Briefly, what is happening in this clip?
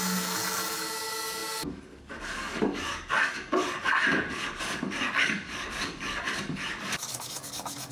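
A wood lathe runs steadily with a turning tool cutting the spinning wooden blank.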